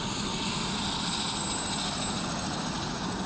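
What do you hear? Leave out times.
Helicopter running close by: a steady, loud rush of rotor and engine noise with a thin, high turbine whine over it.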